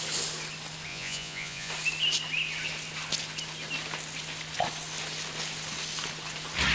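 Field sound of an elephant herd walking past: soft footfalls and rustling in dry grass, with a faint high wavering call about one and a half seconds in, a sharp snap about four and a half seconds in, and a louder rustle near the end, over a steady low hum.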